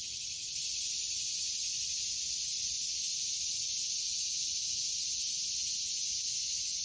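Steady, high-pitched hiss of a summer insect chorus in the woods.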